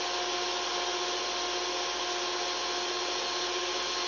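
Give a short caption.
DeWalt benchtop thickness planer running, its motor and cutterhead giving a loud, steady whine.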